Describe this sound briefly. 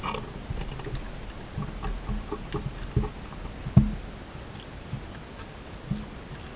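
Raccoons crunching and chewing Doritos tortilla chips close to the microphone, with scattered sharp knocks and taps.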